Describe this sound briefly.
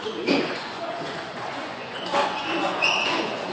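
Table tennis ball rallies: sharp, hollow pings of the celluloid ball struck by paddles and bouncing on the table, coming in runs with short gaps, over background chatter that echoes in a large hall.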